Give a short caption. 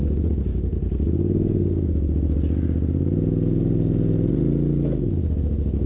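Polaris RZR Turbo S side-by-side's engine running.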